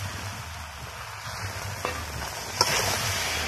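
Vegetables sizzling and steaming in a metal pan over a wood fire, a little water just added, with a spatula stirring through them and knocking against the pan a few times in the second half.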